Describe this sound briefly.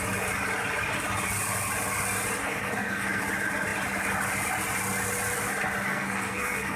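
Diesel engine of a hydraulic excavator running steadily, heard from its cab as the boom and bucket work.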